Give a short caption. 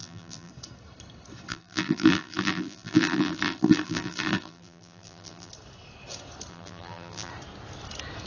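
Live fish flapping against the sides of a plastic bucket.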